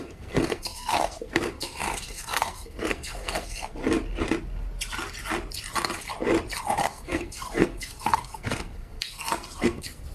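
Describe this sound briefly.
Hard ice being bitten and chewed from a slab of frozen crushed ice.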